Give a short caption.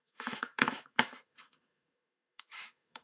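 Irregular small clicks and brief rustling handling noises at a computer.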